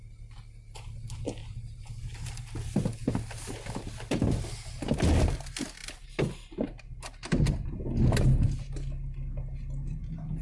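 A string of thunks and knocks inside a vehicle cab over a steady low engine drone. The loudest knock comes a little past halfway, with a cluster of rattling knocks near the end.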